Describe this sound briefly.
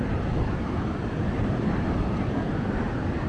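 Wind buffeting the microphone: a steady, rumbling noise, heaviest in the low range.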